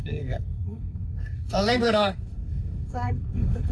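Steady low rumble of a car's engine and road noise heard inside the cabin, with brief voices over it and one short, loud vocal outburst about two seconds in.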